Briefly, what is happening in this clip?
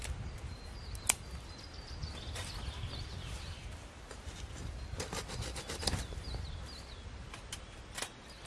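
Knife blade cutting into a wooden stick: sharp, separate clicks and snaps as the blade bites the wood, about seven of them spread out and irregular.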